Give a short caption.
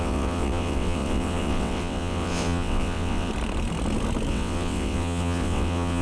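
Full-suspension mountain bike rolling fast down a dry dirt forest trail: a steady low rumble of the tyres over the ground.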